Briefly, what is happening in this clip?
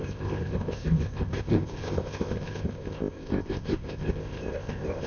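Wooden pestle grinding whole red chillies and garlic, wetted with water, into a coarse paste in a large mortar: a steady run of quick, uneven knocks and scraping.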